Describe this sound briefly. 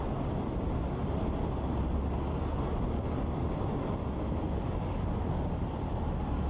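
Motorcycle being ridden through traffic: steady wind rush on the bike-mounted camera's microphone with the engine running beneath, plus passing road traffic.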